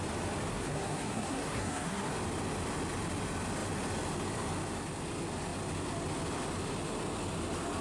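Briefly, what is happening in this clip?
Fire engine's diesel engine running steadily in a loud, even drone while it stands hooked to a hydrant.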